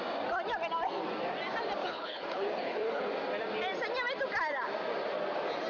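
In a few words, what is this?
voices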